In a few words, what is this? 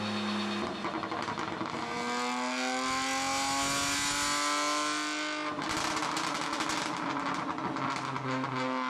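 car engine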